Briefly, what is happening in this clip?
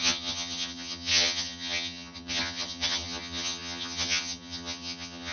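Foil wrapper of a 2020 Donruss baseball card pack being torn open and crinkled by hand.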